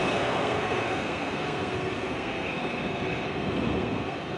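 Electric and diesel-hauled empty ore train running away into the distance, its rumble fading steadily, with a faint steady high whine over it.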